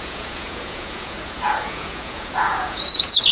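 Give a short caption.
Songbirds singing short, quick twittering phrases.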